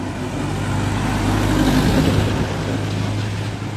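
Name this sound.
vehicle horn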